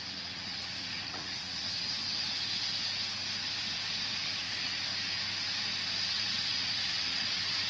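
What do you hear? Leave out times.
Ampalaya and black bean sauce simmering and sizzling in a frying pan, a steady hiss that slowly grows a little louder as the sauce boils and reduces, over a low steady hum.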